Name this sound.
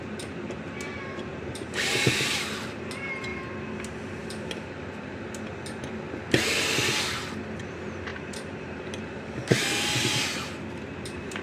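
electric screwdriver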